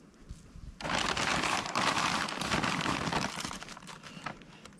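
Plastic bags crinkling and rustling as they are picked up and handled, starting suddenly about half a second in and dying down near the end.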